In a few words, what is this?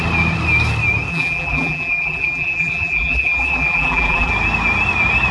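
bus engine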